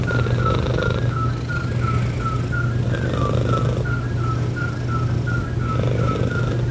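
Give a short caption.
Domestic cat purring softly and steadily close to the microphone, the purr swelling and easing with its breaths.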